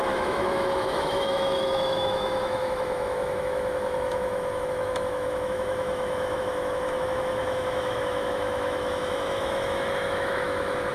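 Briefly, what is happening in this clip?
Motor vehicle engine slowing down.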